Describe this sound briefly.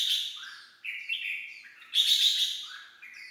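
Red-whiskered bulbul singing.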